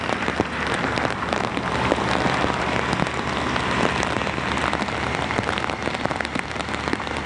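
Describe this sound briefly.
Torrential rain pouring down, a dense steady hiss with many sharp, close drop impacts.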